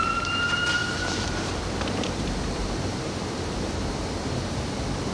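Emergency vehicle siren, its single tone rising slowly and fading out about one and a half seconds in, followed by steady low room noise.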